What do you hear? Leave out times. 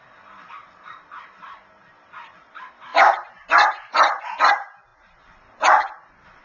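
Lhasa Apso barking excitedly at the TV.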